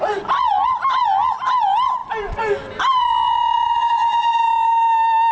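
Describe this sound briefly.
A high singing voice with a fast wavering pitch.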